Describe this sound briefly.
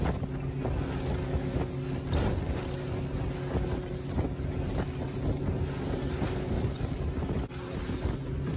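Motorboat running at speed through choppy sea: a steady engine drone under the rush of water and spray along the hull, with wind buffeting the microphone.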